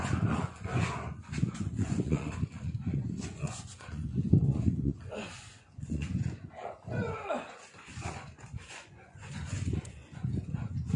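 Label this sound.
dog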